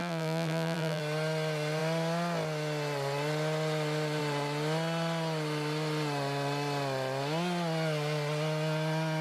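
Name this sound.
chainsaw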